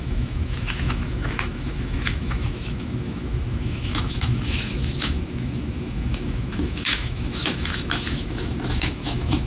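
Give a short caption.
A square sheet of origami paper being folded and creased by hand.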